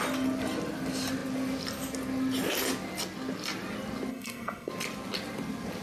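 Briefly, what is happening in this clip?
Eating by hand from a plate: chewing and lip smacks mixed with a few sharp clicks of fingers against the plate.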